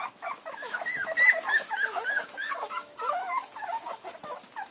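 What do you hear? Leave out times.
A litter of two-week-old Airedale terrier puppies whimpering and squeaking, with many short high-pitched calls overlapping throughout.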